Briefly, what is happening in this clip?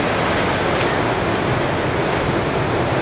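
Ocean surf washing steadily on the shore: an even, unbroken hiss of breaking waves.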